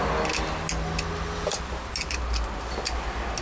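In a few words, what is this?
spanner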